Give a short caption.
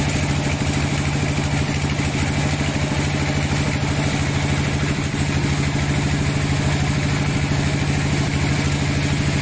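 Horizontal bandsaw mill running steadily while its band blade rips lengthwise through a log, a continuous machine hum under the hiss of the cut.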